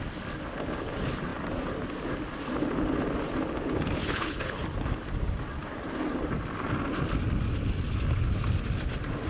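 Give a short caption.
Wind buffeting the microphone while a Propain Ekano e-mountain bike is ridden along a trail, with tyre noise and scattered knocks and rattles from the bike over rough ground.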